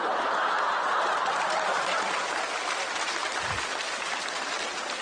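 Studio audience applauding with some laughter after a punchline, loudest at the start and slowly dying down.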